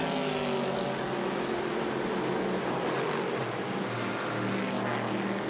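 Race car engine drone: a steady sound with several held tones over a rushing hiss. It cuts in abruptly at the start, and a deeper tone joins a little over halfway through.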